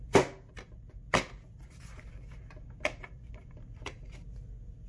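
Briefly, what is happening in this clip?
Hard plastic DVD case being handled and opened, with a run of sharp clicks and snaps as the case and the disc hub release.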